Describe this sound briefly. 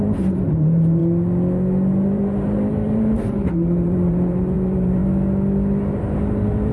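Track car's engine heard from inside the cabin under hard acceleration.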